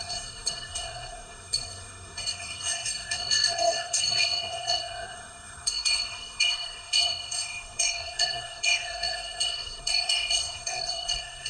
In a pasture field, a beautiful blend with cow bell and church bell. The Seine river is flowing quietly at the backyard.